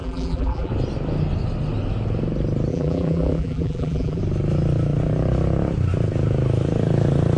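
Street traffic: a motor vehicle's engine running close by, its pitch shifting around the middle and getting slightly louder toward the end.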